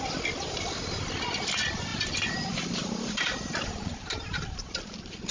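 A few sharp metal clinks and knocks as drum-brake shoes and brake parts are handled, the loudest about three seconds in, over a steady low background rumble.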